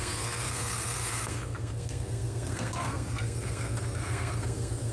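Plasma cutter cutting through a rusty steel air cleaner lid: a loud, steady hiss that cuts off abruptly about one and a half seconds in as the cut ends. A couple of light clicks and knocks follow as the torch is set down.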